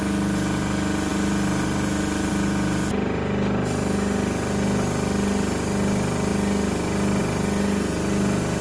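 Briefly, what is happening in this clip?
Air compressor running steadily with an even pulsing hum, under the hiss of a paint spray gun spraying.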